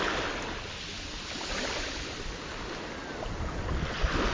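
Small waves washing up a sand beach, with wind rumbling on the microphone; the surf swells louder near the end.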